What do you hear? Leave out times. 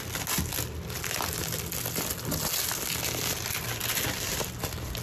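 Clear plastic bag of whole coffee beans crinkling and crackling as it is cut with scissors and handled, in irregular crackles, with one louder crackle late on.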